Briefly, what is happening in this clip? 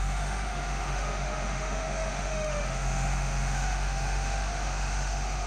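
Bull Challenger CH76 backhoe loader's diesel engine running steadily under load as the machine drives over loose soil and lifts its front loader bucket.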